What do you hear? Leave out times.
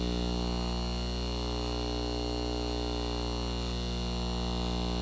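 A steady droning hum made of several held tones that slowly swell and fade against one another.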